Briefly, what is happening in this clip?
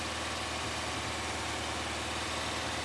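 Freshly built air-cooled VW Type 1 flat-four, a 2054cc stroker, running steadily about 18 minutes into its cam break-in run.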